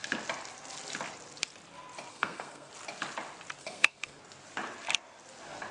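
Bare hands squeezing and mixing raw marinated chicken with fried onions and coriander in a kadai: wet squelching and rustling in irregular bursts, with a few sharp clicks, the loudest about four seconds in.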